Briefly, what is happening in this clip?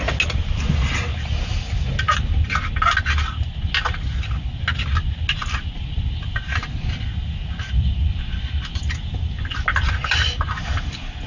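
Eating and utensil handling: a spoon and small plastic food containers and a jar clicking and scraping in scattered, irregular taps, over a steady low hum.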